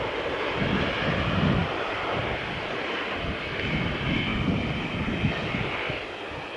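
Steady rushing outdoor noise with irregular low gusts of wind buffeting the microphone every second or so.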